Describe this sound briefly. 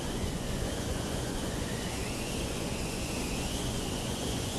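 A steady rushing noise with a faint high whistle wavering slowly up and down.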